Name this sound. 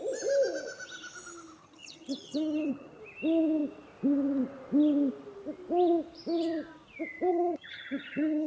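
owl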